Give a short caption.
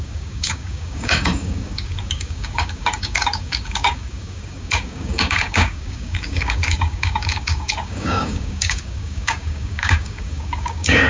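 Scattered small clicks and light scrapes of a Nest thermostat's plastic and metal housing being handled and worked with a precision screwdriver.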